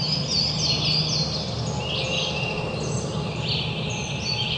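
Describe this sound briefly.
A chorus of songbirds calling in the woods: many short, overlapping chirping notes with no gap, over a steady low background hum.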